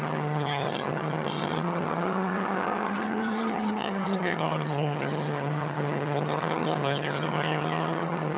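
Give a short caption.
Honda Integra Type R (DC2) rally car's 1.8-litre four-cylinder VTEC engine, with a 5Zigen exhaust manifold and Fujitsubo muffler, heard from inside the cabin at full stage pace.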